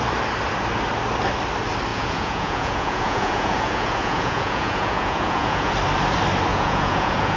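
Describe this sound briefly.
Steady road traffic noise from cars passing on a multi-lane road, with three short car-horn toots.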